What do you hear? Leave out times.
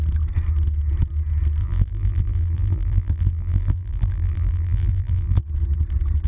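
Mountain bike riding fast down a dirt trail, heard through a handlebar-mounted GoPro: a steady low rumble of wind and ride vibration, with constant small knocks and rattles as the bike rolls over the rough ground.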